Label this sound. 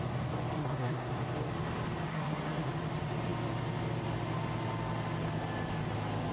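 bus engine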